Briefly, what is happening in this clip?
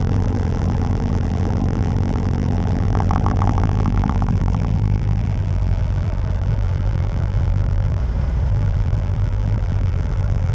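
Touring motorcycle engine running at road speed with steady wind rush, a constant low rumble.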